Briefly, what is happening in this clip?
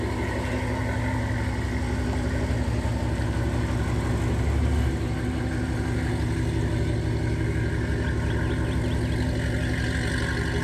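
GMC Sierra's 5.3-litre V8 idling through a loud aftermarket exhaust, with a steady, low pulsing note while the truck rolls slowly in reverse.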